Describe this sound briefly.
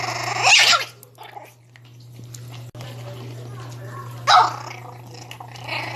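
Pinscher puppy growling continuously while guarding its food bowl, with four loud snarling barks spread through it.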